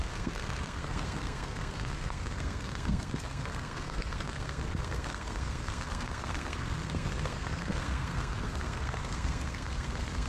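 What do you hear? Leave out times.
Steady rain falling on wet paving and grass, with scattered drop ticks and a low rumble underneath.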